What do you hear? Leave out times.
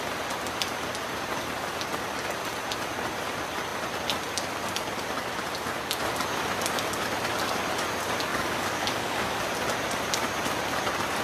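Steady heavy rain falling in an even hiss, with scattered close drops ticking sharply.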